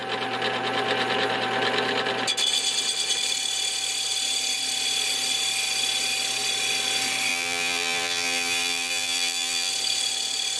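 Small HQ400 lathe-mill-drill starting up and running steadily at 500 RPM with a rusty Triumph motorcycle rear brake drum in the chuck. About two and a half seconds in, a high hissing scrape joins the motor hum as the boring tool takes a light cut of 3 thousandths per side on the drum's pitted braking surface; the scrape stops near the end.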